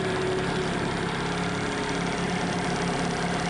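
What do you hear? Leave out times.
Boat engine running steadily at trolling speed, heard from on board as an even hum.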